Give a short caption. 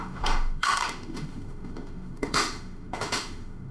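Scattered clicks, taps and rustles of trading-card product being unpacked and handled, with hard plastic card cases being set down.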